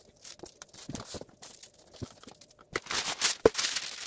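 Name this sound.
wax paper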